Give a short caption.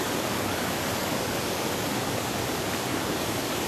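Waterfall pouring over a rock face onto boulders: a steady rush of falling water.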